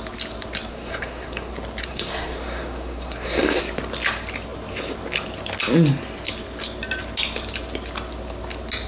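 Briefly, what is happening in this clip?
Close-miked eating of soft boiled red potatoes coated in a butter sauce: wet chewing with many sharp lip-smacking clicks.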